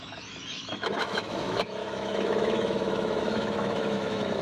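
Small Mercury outboard motor starting about two seconds in, after a few sharp knocks, and settling into a steady run.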